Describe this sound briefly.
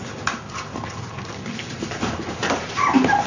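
Shetland sheepdog puppies.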